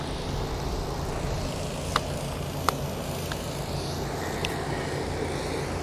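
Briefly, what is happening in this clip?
Engine-driven machinery running steadily with a low hum, broken by a few sharp knocks.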